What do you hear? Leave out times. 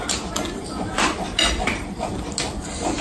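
Metal spoons scraping and clinking against glass plates as chatpat is scooped up, with a handful of sharp clinks scattered through.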